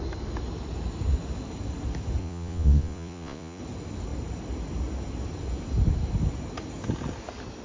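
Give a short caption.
Wind rumbling on the microphone outdoors, with a few soft low bumps.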